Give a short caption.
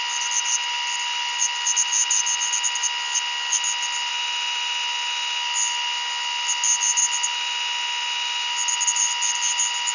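Small wood lathe running with a steady whine while a hand-held turning tool cuts the spinning wooden blank, giving irregular short hissing scrapes as shavings come off.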